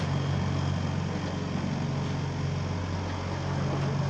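Concrete vibrator table running: a steady electric motor hum with a buzzing rattle of the steel table top, shaking the concrete-filled paver moulds to settle and compact the wet mix.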